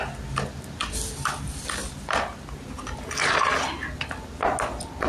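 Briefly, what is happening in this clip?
A hand mixing and squeezing bakso paste in a plastic bowl: an irregular run of clicks and squelches as the fingers work the dough and slap against the bowl.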